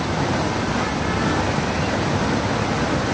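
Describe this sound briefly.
Fountain water splashing and pouring in a steady, unbroken rush.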